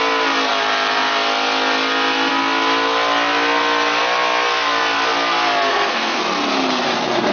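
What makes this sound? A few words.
car engine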